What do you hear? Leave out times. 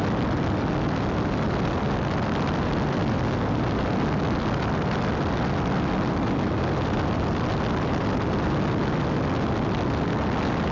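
Steady in-flight noise of a 1950 Beechcraft Bonanza B35: its single piston engine and propeller running at cruise, mixed with rushing airflow over a camera mounted outside under the wing. The sound does not change.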